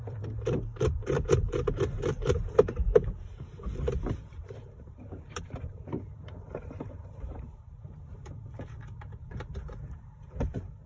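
Scattered light clicks and knocks of a toddler handling a car's steering wheel and dashboard controls, over a low steady hum.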